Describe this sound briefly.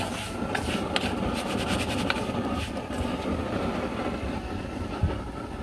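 Long wooden chopsticks clicking and scraping against a steel mixing bowl, with rapid uneven taps as small fish are tossed in dry batter flour, over a steady background hiss.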